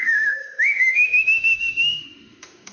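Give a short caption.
Rose-ringed (Indian ringneck) parakeet giving about five loud, harsh screeches, with rising and falling whistled calls between them. A steady low hum runs underneath.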